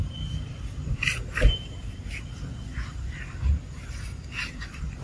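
Baby macaques giving short, high squeaks over a steady low rumble, with a sharp knock about one and a half seconds in.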